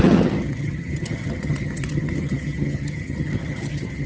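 Wood campfire crackling quietly, with sharp little snaps now and then over a low steady rumble. A louder noise fades out in the first half second.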